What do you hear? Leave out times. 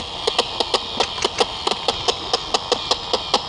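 Airsoft electric guns firing: sharp clicking shots.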